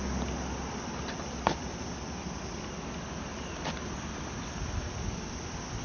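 A vehicle engine idling, which stops about half a second in, leaving a steady high insect drone with two sharp clicks.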